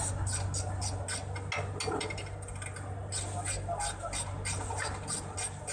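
Ratchet wrench clicking in quick, even strokes, about five clicks a second, while a nut is tightened on a truck's new upper suspension arm. One sharper metallic click comes a little past one and a half seconds in.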